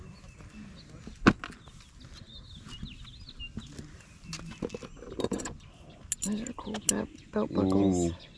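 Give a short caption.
Small metal clasps and belt buckles clinking against each other as they are handled, a scattered series of short sharp clicks and jingles.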